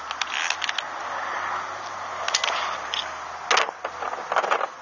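Hand tools and small metal parts being handled on a plastic pickup bed liner: scattered clicks and knocks, with a louder clatter about three and a half seconds in and another about a second later.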